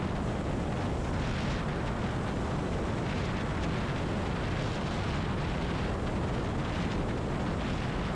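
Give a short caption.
Wind rushing over the camera microphone of a Zero electric motorcycle cruising at highway speed: a loud, steady roar of rushing air with no engine note.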